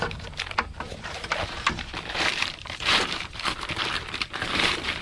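Camouflage fabric backpack of a bucket pack being pulled out of a five-gallon bucket and unfolded by hand, its fabric and packing rustling and crinkling irregularly, loudest about two and a half to three seconds in and again about five seconds in.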